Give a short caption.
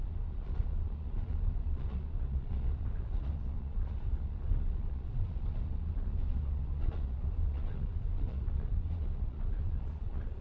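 JR Kyushu KiHa 125 diesel railcar with its Niigata DMF13HZ engine, running along the line and heard from inside the car: a steady low rumble with scattered rail-joint clicks.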